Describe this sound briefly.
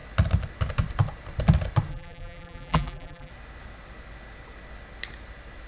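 Typing on a computer keyboard.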